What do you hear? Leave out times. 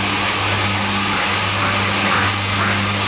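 CMC-615 CNC corner cleaning machine running, its cutter motors whirring and the tools cutting away the weld seam at a uPVC window frame corner, over a steady low hum.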